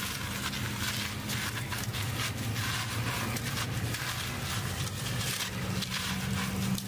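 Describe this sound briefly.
Dry sand-cement chunks crushed and crumbling in bare hands, the grit and powder sifting down onto a gritty concrete floor: a dense, continuous crackle of many small grains. A low steady hum runs underneath.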